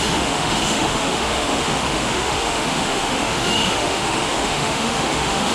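Steady rush of water noise, with a few faint, short high chirps near the start and about three and a half seconds in.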